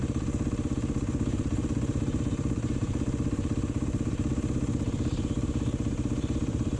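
Beta dirt bike engine idling steadily and evenly.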